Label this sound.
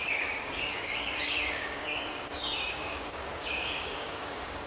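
bird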